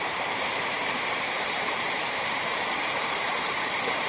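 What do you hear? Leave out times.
Small upland stream running over rocks and a little cascade: a steady, even rush of water.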